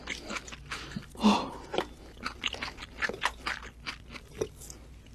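Close-miked chewing of a mouthful of crisp leafy microgreens, a quick run of small wet crunches and clicks, with one louder crunch about one and a half seconds in.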